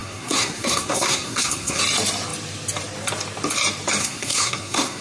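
Long steel spoon stirring and scraping thick masala paste in a stainless steel pressure cooker, with repeated irregular scrapes of metal on the pot, about two a second.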